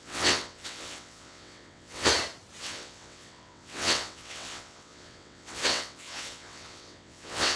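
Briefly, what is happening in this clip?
Karate punches with a strong draw hand, thrown on a steady self-count.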